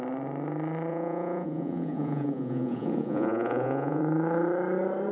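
A Volkswagen Golf hatchback's engine revving as the car pulls away and accelerates. Its pitch climbs, breaks off at a gear change, and climbs again.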